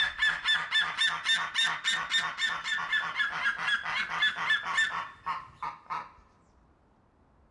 Soundscapes > Other
HIID-MERIKOTKAS
Two Steller’s sea eagles recorded at Tallinn Zoo on 16 November 2025 using a DPA 2017 shotgun microphone. (Hawk Mountain) HIID-MERIKOTKAD (kaks tk.) salvestatud Tallinna Loomaaias 11-16-25 DPA 2017 Shotgun mikrofoniga Kullimäel. Salvestaja: Sound Devices MixPre-6 II.